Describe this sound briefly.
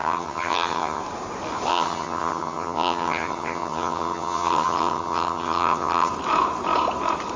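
A flock of common ravens calling to one another as they settle into their roost in the pine trees: a dense chorus of many overlapping croaks and calls.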